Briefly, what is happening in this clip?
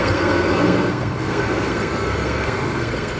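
Heavy diesel trucks passing close by, their engines running with a deep rumble over road noise, one pass after another.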